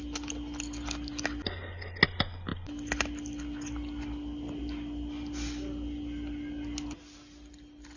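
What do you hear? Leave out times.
Dry cat kibble rattling and clicking as it is scooped from a plastic jar and poured into a steel bowl.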